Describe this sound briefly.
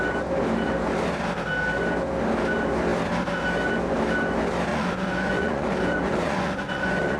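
Case Minotaur DL550 compact dozer loader working in rock, its diesel engine running steadily under load. Its steel tracks clank, with short high squeals coming and going at irregular intervals.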